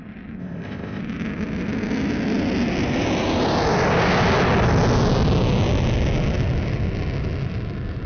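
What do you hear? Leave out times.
An F/A-18 Hornet's two General Electric F404 jet engines at full power with afterburner on the takeoff roll.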